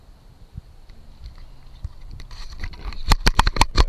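Handling noise on a body camera's microphone: after a couple of quiet seconds, a quick run of loud knocks and rubbing as the camera is moved against clothing.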